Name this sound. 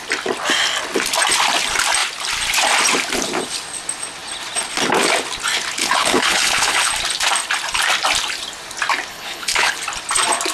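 water splashing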